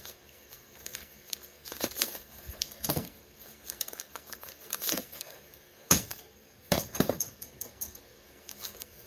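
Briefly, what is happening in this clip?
Paper-wrapped, string-tied packets of Mosin rifle cartridges being pulled out of a metal ammo tin and set down on a table: irregular paper rustling with sharp knocks as packets land.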